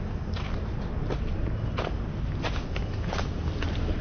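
A hiker's footsteps on a rainforest trail covered in fallen leaves, irregular steps about every two-thirds of a second.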